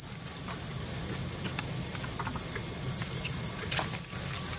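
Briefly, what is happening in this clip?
Steady high-pitched insect drone, broken by a few short, high chirping squeaks.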